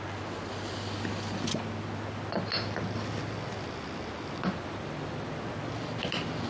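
Piston and connecting rod being worked by hand in a home-built steam engine cylinder's bore, giving a series of sharp metallic clicks and taps at irregular intervals.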